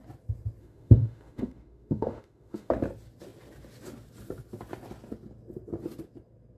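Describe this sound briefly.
A cardboard watch box being opened and unpacked by hand.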